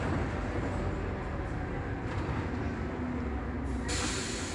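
Scania Omnidekka double-decker bus under way, heard from the front of the upper deck: a steady low rumble of engine and road noise, with a short hiss near the end.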